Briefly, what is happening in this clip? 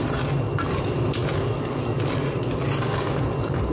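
Spatula stirring macaroni and melting cheese through a thick cream sauce in a cooking pot, scraping and clicking lightly against the pot.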